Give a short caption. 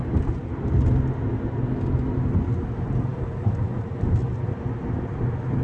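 Road and engine noise heard from inside a moving car's cabin: a steady low rumble with a faint hum.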